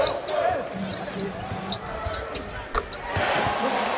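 Live game sound in a basketball arena: a ball bouncing on the hardwood court and sneakers squeaking, over crowd voices. There is one sharp knock about three seconds in.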